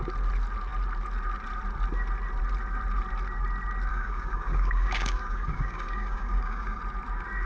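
Water rushing and spraying past a windfoil's hydrofoil mast as the board flies over choppy sea, with heavy wind buffeting on the microphone and a steady high hum. A sharp splash about four and a half seconds in.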